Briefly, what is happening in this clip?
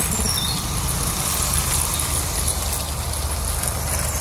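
Battery-powered LEGO train running on plastic track.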